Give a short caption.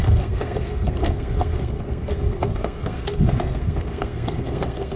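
Gravel bike riding over a rough track: a steady low rumble of tyres and wind on the microphone, with frequent knocks and rattles as the bike jolts over stones.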